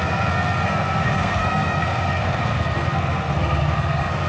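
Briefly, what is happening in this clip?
A tractor of over 150 HP pulling an FAE CH-45 strip-tillage implement through sugarcane trash and soil, running steadily under load: a low drone with a steady, slightly wavering whine above it.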